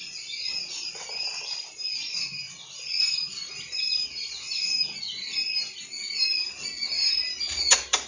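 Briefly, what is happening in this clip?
A brood of young desi and Kadaknath chicks peeping continuously, many short high chirps overlapping.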